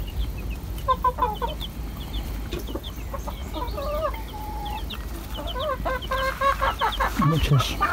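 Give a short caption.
Mother hen with her chicks.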